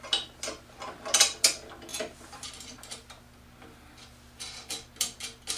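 Light clicks and ticks from a drill press table fence and stop block being fitted by hand with a nut and bolt. They come in small clusters, then a quicker, evenly spaced run of ticks near the end.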